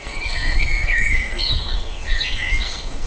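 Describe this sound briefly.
Songbirds singing in short, repeated chirping phrases over a low rumble of wind on the microphone.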